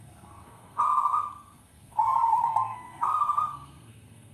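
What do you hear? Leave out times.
Zebra dove (perkutut) singing.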